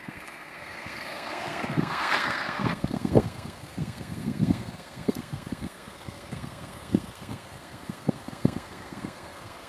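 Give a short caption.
Car in motion heard from inside.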